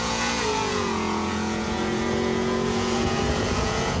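Pickup truck engines running under way at a steady cruise, the engine note easing down a little about half a second in and then holding steady, over constant road and wind noise.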